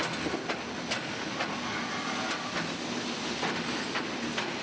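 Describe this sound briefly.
Gabion mesh machine running, weaving hexagonal wire netting: a steady, loud mechanical clatter of rapid clicks and knocks.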